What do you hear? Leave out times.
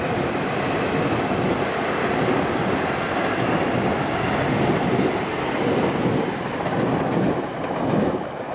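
Electric passenger train passing close by, its wheels clattering over the rail joints.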